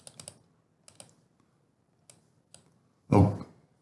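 Computer keyboard and mouse clicks: a quick run of about four clicks, then a few scattered single clicks.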